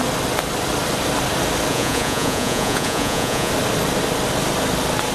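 Instant noodle blocks being stirred and turned with ladles in a large wok of hot, steaming sauce, over a steady rushing background noise.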